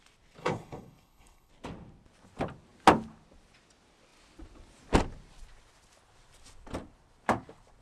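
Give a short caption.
An irregular series of about eight sharp knocks.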